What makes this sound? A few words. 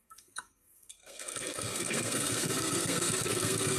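sewing machine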